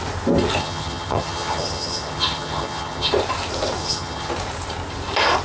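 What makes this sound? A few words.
stirring bowl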